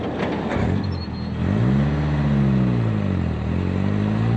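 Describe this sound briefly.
1968 Commer Dormobile's Sunbeam Alpine-derived four-cylinder engine pulling away under acceleration, heard from outside beside the van.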